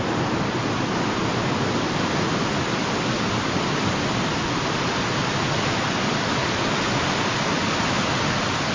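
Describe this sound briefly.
Waterfall water rushing: a steady, even noise that does not let up.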